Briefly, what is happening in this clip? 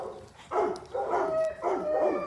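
A dog barking and yelping in a quick run of short cries.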